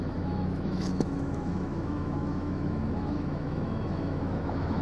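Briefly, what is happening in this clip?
Steady low hum of a motor vehicle running.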